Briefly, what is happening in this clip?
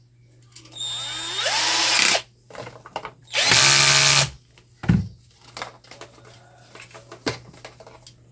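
Cordless drill driving screws into a fan motor's housing in two spells of short trigger pulls, the motor speeding up and slowing down with each pull. Clicks and knocks of the parts being handled come in between.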